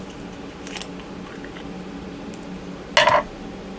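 A short clatter about three seconds in as the plastic lid of a varnish jar is opened and set down on a hard table top, over a low steady hum.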